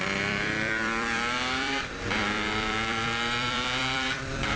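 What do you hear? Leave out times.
Yamaha RX-King's two-stroke single-cylinder engine, fitted with a Packing Power 'standart belek' exhaust, accelerating hard. Its pitch climbs several times, with a short drop between climbs as the throttle comes off, as at gear changes.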